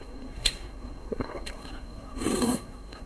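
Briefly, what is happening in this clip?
Close-miked eating sounds of a person chewing and biting.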